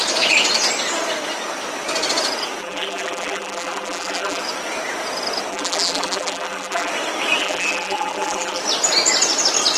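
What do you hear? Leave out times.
Dry-forest ambience: several birds calling and singing in repeated short phrases, over a steady high insect drone.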